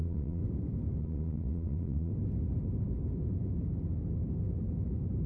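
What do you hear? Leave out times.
Cabin noise of an Airbus A321neo climbing out after takeoff: the steady, loud rush of its CFM LEAP-1A engines and the airflow past the fuselage, with a faint steady whine above it.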